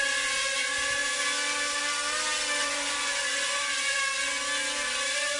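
DJI Tello mini quadcopter flying, its small motors and propellers giving a steady whine made of several stacked tones that waver slightly in pitch.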